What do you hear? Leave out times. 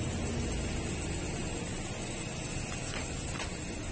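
City street ambience.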